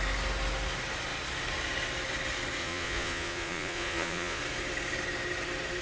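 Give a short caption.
iRobot Roomba robot vacuum running across a hardwood floor.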